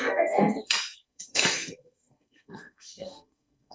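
A person puffing out short breaths while tasting hot food, two breathy bursts about a second in, among soft murmured voices.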